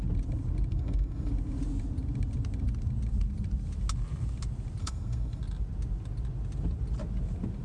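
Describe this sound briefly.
Inside a moving car: a steady, deep rumble of engine and tyres on the road.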